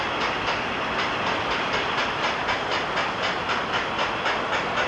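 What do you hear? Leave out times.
Steam locomotive sound.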